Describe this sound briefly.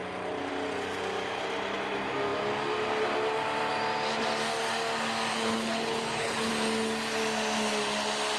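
Cummins turbo-diesel pickup in the 2.6 diesel four-wheel-drive class, running at full throttle while dragging a weight-transfer pulling sled.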